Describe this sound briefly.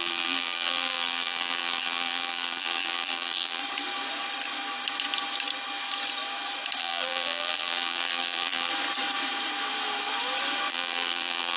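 Hard plastic Habitrail OVO hamster cage parts clicking and knocking as they are handled and fitted together, over a steady hum.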